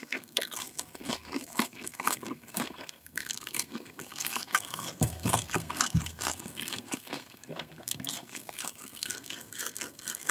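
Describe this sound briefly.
Close-miked, wet, sticky chewing of chewy rice cakes and potato-starch glass noodles in spicy sauce: dense, irregular mouth clicks and smacks.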